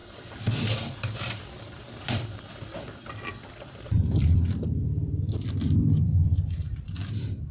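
Steel spoon stirring and scraping a sticky sesame-and-jaggery mixture in an aluminium pan, with scattered clicks of the spoon on the pan and one sharper knock about two seconds in. From about three and a half seconds in, a steady low hum comes in under it.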